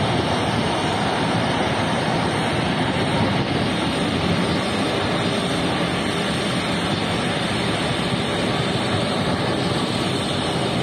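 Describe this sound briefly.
Boeing 737 airliner's jet engines running at taxi power: a steady, loud rush with a high whine.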